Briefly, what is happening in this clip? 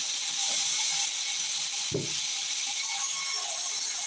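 Sawmill vertical band saw resawing a large pine timber: the blade cutting through the wood makes a steady, high hissing whine throughout.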